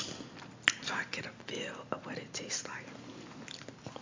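Close-miked handling of a fried chicken sandwich and fries on their paper wrapping: a few sharp clicks and soft crinkles, with quiet mouth sounds.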